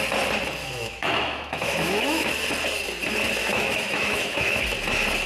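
Immersion blender running in a tall, narrow beaker, a steady high whine with rapid clicking and rattling from the blade head against the container, getting louder about a second in. It is emulsifying soy milk and oil as they thicken into a vegan mayonnaise.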